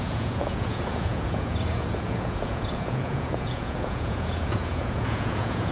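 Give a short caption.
Steady city street noise, mostly the low rumble of road traffic.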